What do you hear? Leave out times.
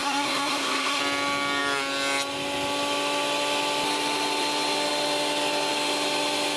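Parkside PADM 1250 planer-thicknesser running in thicknessing mode, a steady motor whine with the hiss of the cutter block.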